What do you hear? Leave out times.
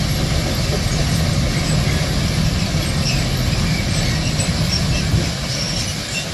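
Freight train of sliding-wall wagons behind an electric locomotive rolling past.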